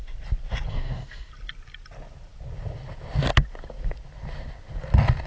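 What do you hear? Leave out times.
Handling noise of a camera moved underwater along a rocky stream bed: irregular knocks and scrapes against the stones over a low water rumble.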